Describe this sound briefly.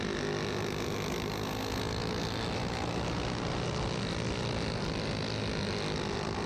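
Go-kart engine running hard during a race, heard from the kart itself.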